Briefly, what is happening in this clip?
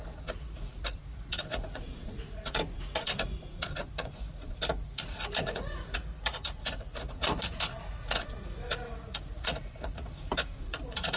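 Irregular sharp clicks of hand tools working the steel mounting bolts of a Tata Ace steering column as they are fitted and tightened.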